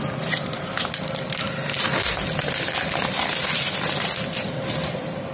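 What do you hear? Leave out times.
Plastic packaging film crinkling and crackling as it is handled and pulled off a new smartphone box.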